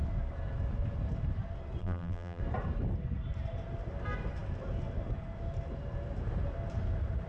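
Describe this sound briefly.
Wind buffeting the microphone of a roof-mounted camera on a moving car, over the steady noise of city street traffic.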